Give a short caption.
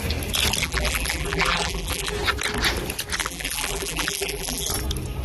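Irregular crackling and rustling from the phone's microphone rubbing against a fleece jacket while it is carried.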